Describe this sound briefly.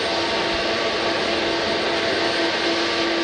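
Jet airliner engines running: a steady rush of noise with several held whining tones.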